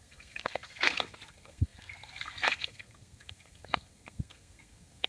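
Water sloshing and dripping around a manatee at the surface, with two short rushing whooshes about a second and two seconds in, and scattered sharp drip-like clicks and a low knock.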